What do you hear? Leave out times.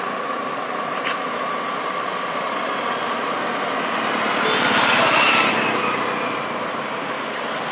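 Road traffic: a steady hum, with several passing vehicles swelling up and fading away.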